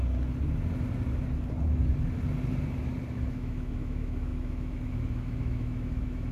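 Safari vehicle's engine running steadily at low revs, a constant low hum that swells slightly about a second in.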